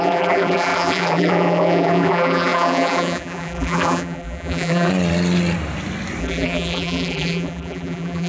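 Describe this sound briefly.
Off-road 4x4's engine revving hard under load through a muddy creek, its pitch climbing and wavering up and down.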